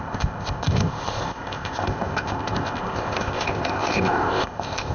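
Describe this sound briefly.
Small clicks, ticks and light metallic rattles of hands working the wires and wire nuts loose from an outdoor metal electrical junction box, with a few sharper knocks against the old metal fixture.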